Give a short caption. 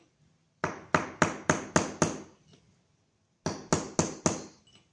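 Claw hammer striking metal in five quick bursts of two to six sharp blows each, with short pauses between. This is the tapping of parts home while fitting needle bearings into a motorcycle's rear-suspension linkage.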